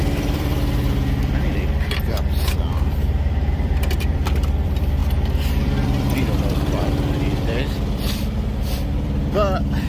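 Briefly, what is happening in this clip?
Truck engine idling steadily, with scattered knocks and rustles from the phone being handled.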